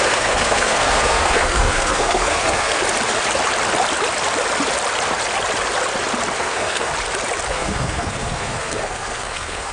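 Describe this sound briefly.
Flowing river water, a steady rushing hiss.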